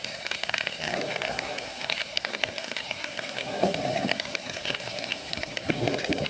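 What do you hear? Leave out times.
Heavy rain falling steadily.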